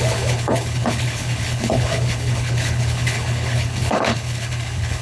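Small clicks and taps from a lipstick tube being handled and opened, with a louder double click about four seconds in as it is brought to the lips. A steady low hum runs underneath.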